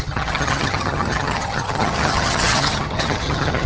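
Downhill mountain bike running fast down a loose dirt trail: a heavy, continuous rumble of wind buffeting the helmet-mounted microphone, with tyre roar and short clattering knocks from the bike over bumps.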